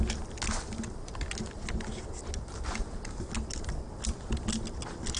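Footsteps crunching through dry leaf litter and twigs on a forest floor: irregular crackles and snaps with dull low thuds underneath.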